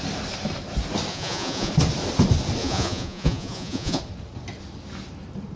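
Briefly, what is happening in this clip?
Cardboard boxes being handled and opened: rustling and scraping of cardboard, packing tape slit with a knife, and flaps pulled open. Several sharp knocks and thuds stand out from the rustling.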